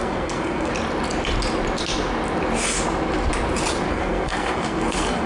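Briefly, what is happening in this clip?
Close-miked eating sounds: scattered small wet mouth clicks and smacks.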